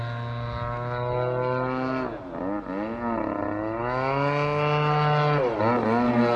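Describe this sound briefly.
Extreme Flight 85-inch Extra 300 EXP radio-controlled aerobatic plane's engine and propeller running in flight. The note holds steady for long stretches and dips and climbs in pitch several times through the manoeuvres.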